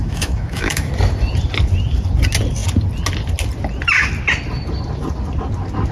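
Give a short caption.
A young puppy squeaks.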